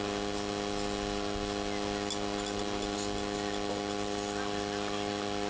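Steady electrical mains hum from a live microphone and PA system: a low buzz with several steady tones stacked above it, and a faint click about two seconds in.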